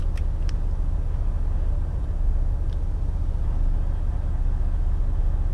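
A neighbouring semi truck's engine idling: a steady low rumble heard from inside the cab. A few light clicks in the first second as the headset is handled.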